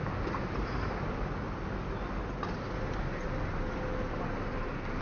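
Steady low hum of traffic and idling cars, with a few faint clicks.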